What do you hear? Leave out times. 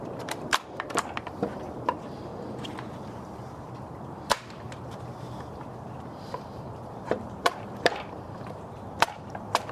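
Wood chisel driven with a hammer, breaking out the slices of wood between saw kerfs in a pressure-treated 6x6 post.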